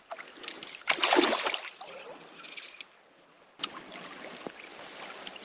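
Hooked trout splashing and thrashing at the surface while being played in, with one loud splash about a second in, then lighter water sloshing as a landing net goes into the water.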